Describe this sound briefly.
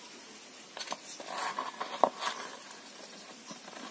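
Light kitchen handling sounds: scattered clicks and taps of utensils and dishes.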